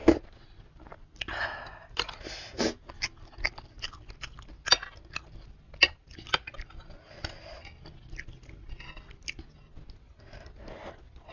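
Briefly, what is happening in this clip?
Close-miked crunching and chewing of crispy white kerupuk crackers, with many sharp crackles in quick succession, thinning out later into wetter mouth sounds.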